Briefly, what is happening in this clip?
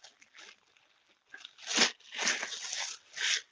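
Plastic packaging bag rustling and crinkling as it is handled, in uneven bursts.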